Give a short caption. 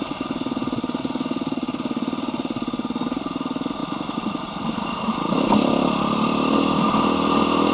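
Dirt bike engine running while being ridden over rough dirt trail, its revs rising and falling with the throttle.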